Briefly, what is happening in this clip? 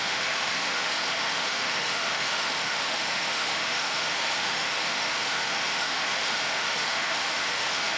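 Metal lathe running with its gear drive whirring steadily while a cutting tool turns a brass workpiece.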